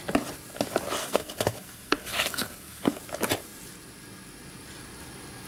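Metal spoon stirring thick semolina batter with raisins in a bowl: irregular clinks and scrapes of the spoon against the bowl, stopping about three and a half seconds in.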